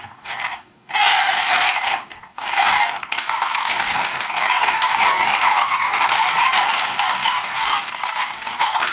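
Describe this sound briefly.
A pile of Alpaca mechanical keyboard switches, small plastic parts, poured out onto a desk mat. They clatter in a few short spurts.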